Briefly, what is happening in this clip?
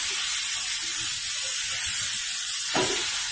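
Elephant foot yam pieces frying in oil and spices in a pan: a steady sizzle with scattered scrapes and taps of a spatula as they are stirred.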